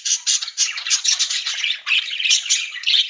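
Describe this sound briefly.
Budgerigars chattering: an unbroken stream of quick chirps, warbles and squawks.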